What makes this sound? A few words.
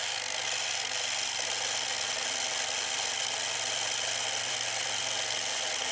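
milling machine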